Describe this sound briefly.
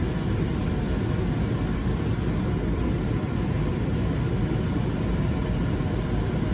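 Steady noise of an airliner's jet engines and rushing air heard inside the passenger cabin during the climb after takeoff, strongest in the low range and unchanging throughout.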